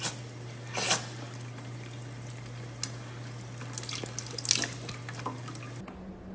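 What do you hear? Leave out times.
Kitchen faucet running a thin stream into a stainless steel sink.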